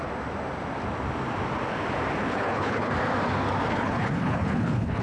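Wind rushing on the microphone outdoors, a steady roar that swells about two seconds in.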